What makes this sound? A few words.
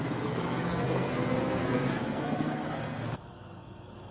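vehicle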